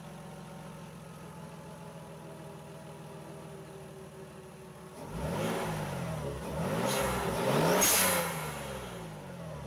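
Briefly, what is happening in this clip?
Toyota 2JZ-GTE twin-turbo 3.0-litre straight-six just started and running at a fast idle.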